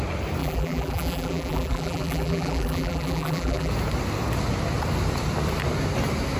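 Steady low rumble of distant city traffic, with a few faint scattered ticks.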